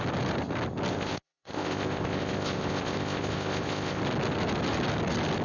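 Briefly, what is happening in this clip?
Wind buffeting the microphone over the steady rumble of a passenger train running at speed, heard from an open coach door.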